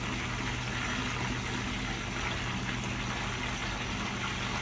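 Mutton koftas sizzling steadily as they deep-fry in hot oil, over a steady low hum.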